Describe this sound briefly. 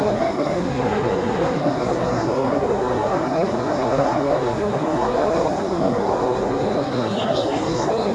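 Home-built electric RC airplane in flight, its motor and 5-inch propeller buzzing over a steady rushing noise.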